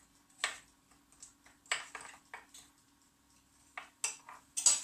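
A pastry brush stirring beaten egg in a small bowl, knocking against the bowl with scattered light clicks and taps. The loudest knocks come near the end.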